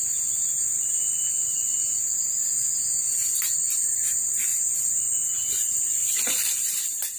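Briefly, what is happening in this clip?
Steady high-pitched drone of forest insects.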